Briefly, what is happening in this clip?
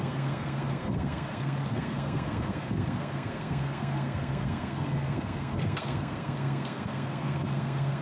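A steady low mechanical hum with an even rushing air noise, of the kind a running electric fan makes.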